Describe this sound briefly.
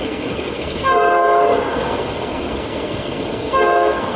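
Nathan P5 five-chime air horn on an NS C44-9W diesel locomotive sounding three separate blasts.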